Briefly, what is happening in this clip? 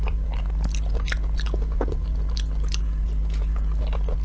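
Close-miked wet chewing and smacking of raw salmon sashimi, with many irregular sharp mouth and lip clicks, over a steady low hum.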